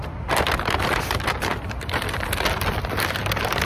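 Paper takeout bag crinkling and rustling as it is handled, a dense run of small crackles.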